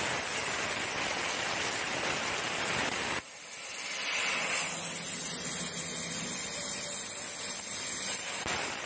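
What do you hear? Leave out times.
CNC plasma cutter's torch cutting steel plate: a loud, steady hiss of the plasma arc and its air jet.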